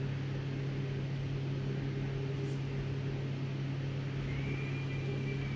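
Electric actuator motors of a MET LIFT UP medical bed running with a steady hum as the side section tilts for lateral turning. A faint high whine joins for about a second near the end.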